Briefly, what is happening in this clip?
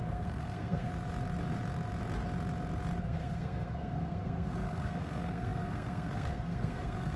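Bombardier T1 subway train running at speed, heard from inside the lead car.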